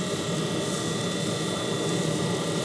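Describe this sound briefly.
Pellet grill running with its fan going: a steady mechanical hum with a thin high whine that does not change.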